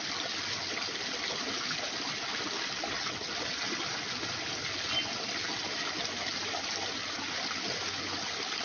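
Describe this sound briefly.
Steady rush of flowing water, even and unbroken.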